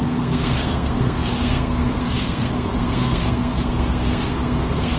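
A T-handled grooming brush drawn again and again through a Chow Chow's dense double coat, each stroke a soft scratchy swish, in a steady rhythm of roughly one a second. It is combing out loose, shedding undercoat.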